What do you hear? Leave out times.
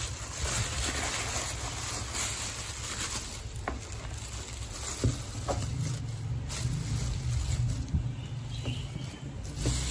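Takeaway food packaging handled close up: rustling and crinkling of a paper wrapper as a molded-pulp clamshell food box is pried open, with many small scattered clicks and crackles over a low steady hum.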